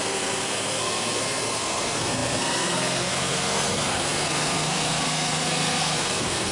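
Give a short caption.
Subaru Legacy B4 2.0GT spec.B's turbocharged 2.0-litre flat-four idling steadily.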